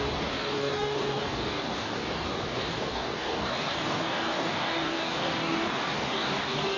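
Mountain stream rushing steadily over rocks, an even hiss of water that does not let up.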